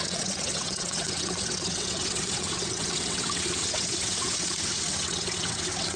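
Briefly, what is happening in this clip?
Water trickling and pouring through a tiered garden fountain of clay pots, spilling from a tipped pot into a bowl and on into a lower pot.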